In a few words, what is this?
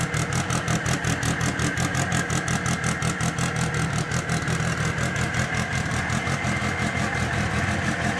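car engine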